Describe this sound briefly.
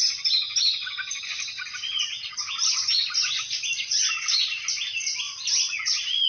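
Small birds chirping in quick, busy runs of short high calls, with a few brief lulls.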